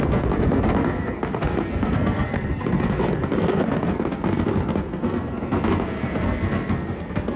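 Mascletà firecrackers going off in a dense, unbroken rattle of bangs. This is a daytime pyrotechnic barrage made for noise rather than sight.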